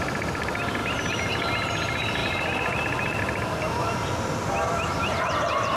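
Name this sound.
turkey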